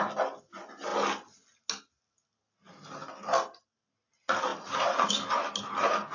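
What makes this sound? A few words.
spoon stirring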